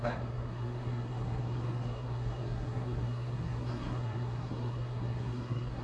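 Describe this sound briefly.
Restaurant kitchen clatter: a series of sharp knocks and bangs, like doors and containers being opened, shut and set down.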